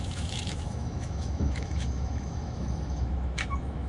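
Tape crinkling and rustling as it is wrapped around a popsicle stick to hold a puppy's ear upright, with one sharp tick about three and a half seconds in.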